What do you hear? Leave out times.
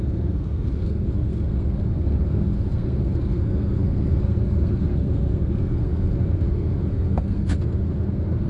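Boeing 787-9 on its landing rollout, heard from inside the cabin: a steady, loud, low rumble of the engines and the wheels on the runway as the jet slows. A few brief knocks sound over it.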